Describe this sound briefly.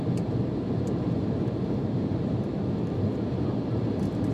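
Steady cabin noise of an Embraer 170 climbing out after takeoff: its General Electric CF34 turbofans and the air rushing past the fuselage make a deep, even drone, heard from a seat beside the wing.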